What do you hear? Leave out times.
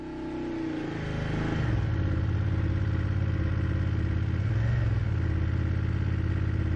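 A motorcycle engine runs at low road speed.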